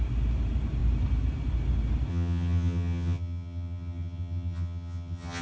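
A low, steady rumble that drops away abruptly about halfway through, then the crinkling of a plastic snack bag being handled near the end.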